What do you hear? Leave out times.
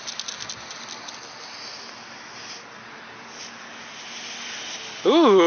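TNT Shark Thrasher ground fountain firework spraying sparks with a steady hiss and light crackle.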